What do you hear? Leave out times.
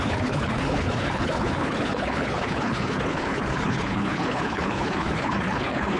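Stream water running steadily, an even rushing wash.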